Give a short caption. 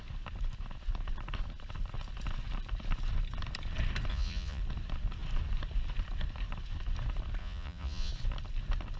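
Wind rumbling on the microphone while a mountain bike rides over a rough dirt track, the tyres crunching and the bike rattling with many small sharp clicks.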